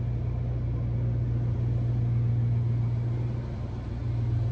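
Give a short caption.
1986 Chevrolet K10's factory 5.0-litre small-block V8 idling steadily.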